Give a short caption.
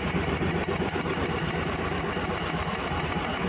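Excavator diesel engine running while its hydraulic rock breaker hammers rock in a rapid, steady run of blows.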